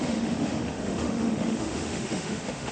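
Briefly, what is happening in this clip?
Diesel locomotive hauling a freight train approaches, its engine and wheels growing steadily louder.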